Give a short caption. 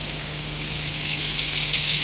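Scrambled sound of an encrypted pay-TV broadcast taped on VHS: a high-pitched hiss and crackle, like frying, over a steady low hum.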